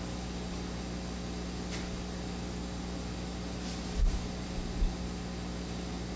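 Steady electrical hum and hiss with a faint click, and two dull low thumps about four and four and a half seconds in, the first the louder.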